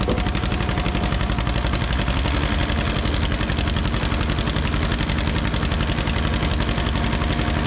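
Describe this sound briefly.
Two farm tractor engines running steadily as they tow a pulling sled, with a rapid, even pulse.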